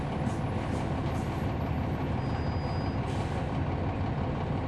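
Cummins ISL9 diesel engine of a 2011 NABI 40-SFW transit bus running steadily, heard from inside the bus as a low, even drone.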